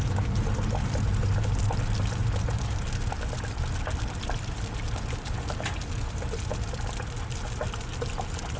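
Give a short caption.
Water trickling and pouring steadily into a small garden pond.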